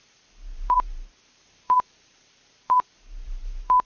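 Countdown timer beeping: five short beeps at one steady pitch, one a second, counting down the answer time.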